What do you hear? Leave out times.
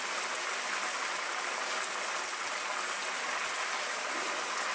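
Diced tomatoes and garlic frying in olive oil in a pan, a steady dense sizzle.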